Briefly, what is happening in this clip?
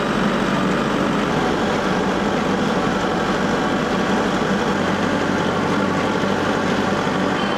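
Compact tractor engine running steadily while the tractor drives along, towing a log splitter.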